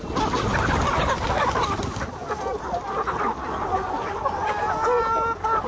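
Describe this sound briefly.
A large flock of chickens clucking continuously, with roosters crowing now and then.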